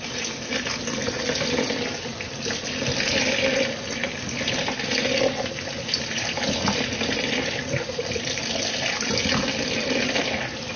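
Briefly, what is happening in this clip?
Cold water running from a kitchen tap onto boiled rice in a colander in a steel sink, rinsing the rice so it stays loose and not sticky.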